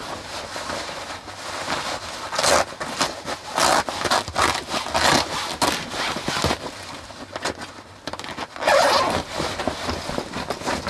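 Rustling of clothing and shoes, with scraping, as a pair of sneakers is pulled on and adjusted, coming in irregular bursts.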